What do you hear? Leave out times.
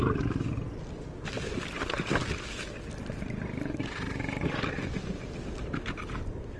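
Big cats growling in several harsh bursts, a lioness up a tree confronting a leopard above her.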